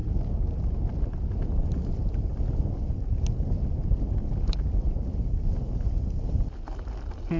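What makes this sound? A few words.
bicycle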